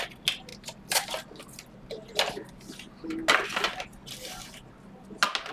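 Hands opening a trading-card pack and handling a clear plastic card case: irregular short rustles, scrapes and clicks of cardboard and plastic, roughly one every second.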